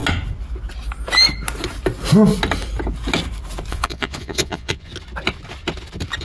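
Steel spanner clicking and ticking against a brake-line fitting as it is worked loose: a run of small, irregular metallic clicks, with a brief squeak about a second in.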